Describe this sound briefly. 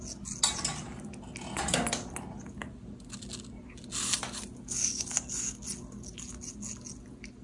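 African grey parrot biting into and crunching a slice of crisp apple held in its foot: irregular short crunches in little clusters, with pauses between bites.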